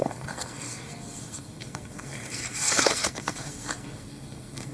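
Trading cards handled in the hands: faint clicks and rubs as the cards shift, with a brief louder card slide about three seconds in.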